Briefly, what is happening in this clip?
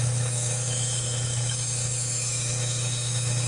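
Kalamazoo 1SM belt sander running with a steady motor hum while a kitchen knife is ground freehand against the abrasive belt. The grinding sound shifts in two long stretches as the blade is worked on the belt.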